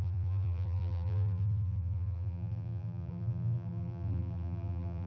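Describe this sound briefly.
Motorcycle engine running while riding, heard from the rider's seat: a steady low drone over road and wind rush.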